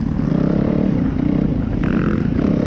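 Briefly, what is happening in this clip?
Dirt bike engine running close up on the moving bike, its note rising and falling with the throttle as it rides up a grassy trail.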